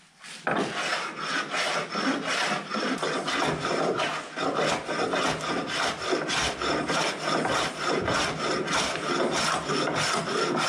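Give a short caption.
A hand tool shaping wood with quick, repeated strokes.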